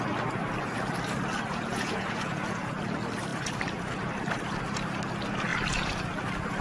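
Small waves lapping and trickling against a sea kayak on calm water, with a few faint taps.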